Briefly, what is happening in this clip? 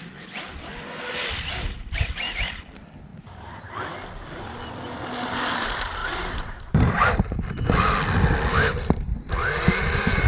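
Brushless electric motor of a 1/5-scale RC snowmobile whining in bursts as the throttle is opened and eased off, the pitch rising and falling, while its long track churns through deep powder snow. There are short pauses and abrupt breaks between the runs.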